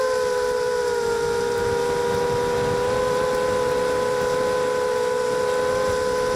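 A small FPV racing quadcopter's electric motors and propellers whining at a nearly steady pitch, heard from the quad's own onboard camera. The pitch wavers slightly near the end.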